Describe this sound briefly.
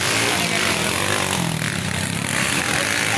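Motocross dirt bike engine revving, its pitch rising and falling as the bike rides the course.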